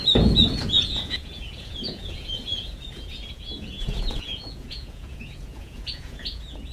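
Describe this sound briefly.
Turkey poults peeping: many short, high chirps overlapping throughout.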